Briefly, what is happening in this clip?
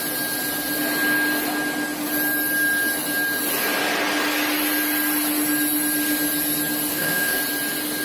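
Induction heat-treatment line for steel bars running: a steady hum with a constant high whine over a loud rushing machine noise that swells now and then.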